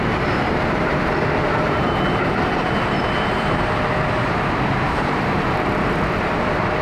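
Steady urban traffic noise from the busy road beside the railway tracks, an even rumble with no distinct events.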